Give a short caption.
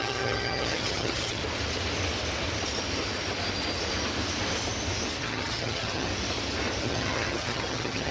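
A train moving through the station with a continuous rumble and rattle of wheels over rail joints.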